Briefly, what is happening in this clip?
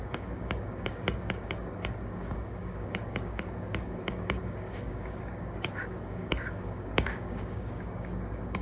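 Metal replacement nib of an Apple Pencil clicking on a tablet's glass screen while writing.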